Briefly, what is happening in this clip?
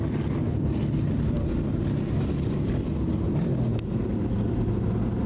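The engines of a field of IMCA Hobby Stock race cars running as the pack circles a dirt oval, a steady drone.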